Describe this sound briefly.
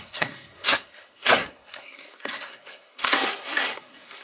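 Shovel digging into dry, stony soil.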